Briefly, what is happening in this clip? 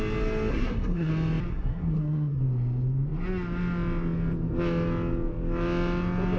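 Car engine running hard on a race circuit.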